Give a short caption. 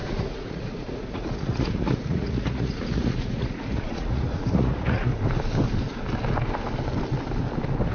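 Wind buffeting the microphone of a chest-mounted action camera as a Cube Stereo Hybrid e-mountain bike rolls down a trail over leaves, dirt and gravel, with tyre rumble and frequent rattles and knocks from the bike.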